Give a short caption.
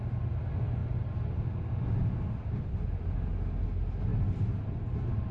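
A Volvo B9TL bus's diesel engine and Voith automatic gearbox running under way, heard from inside the passenger cabin. There is a steady low engine rumble, with thin whining tones that slowly rise and fall as the bus changes speed.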